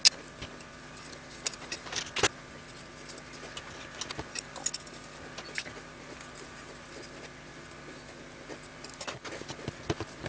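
Scattered light clicks and taps of small drone parts and a carbon-fibre quadcopter frame being picked up, moved and set down on a cutting mat, over a faint steady room hum.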